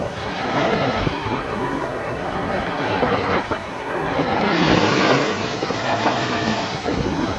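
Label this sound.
wind and surf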